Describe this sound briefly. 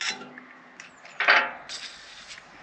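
Light handling noise of a hand tool and lubricant applicator working into a galvanised boat-trailer fitting: a few small metallic clicks and rubs.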